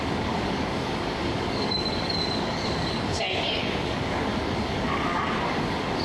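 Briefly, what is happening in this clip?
Steady rushing background noise, with a few short high squeaks scattered through it and some brief faint sounds.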